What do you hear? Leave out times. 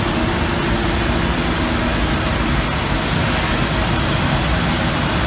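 Citizen Cincom M20 Swiss-type CNC lathe running, its tooling flooded with cutting oil.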